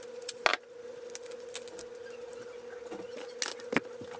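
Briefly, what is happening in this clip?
Close handling noise: scattered sharp clicks and knocks.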